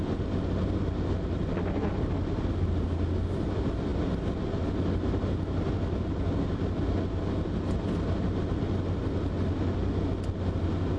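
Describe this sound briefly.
Freight train running, a steady noise with a constant low hum underneath.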